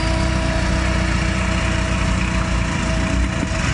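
Engine of a Locust skid-steer loader running steadily while the machine drives with its bucket lowered.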